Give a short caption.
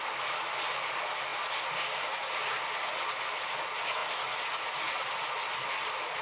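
Electric coconut husk chipping machine running, with a steady, dense clatter of cut husk chips pouring out of its chute onto a pile.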